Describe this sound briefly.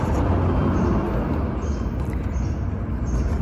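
A hand rubbing and fumbling against plastic parts behind a car headlight, giving continuous rustling and scraping with a few faint high squeaks.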